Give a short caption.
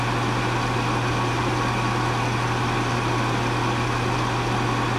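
Air conditioner running steadily: a deep constant hum under an even rush of air, unchanging throughout.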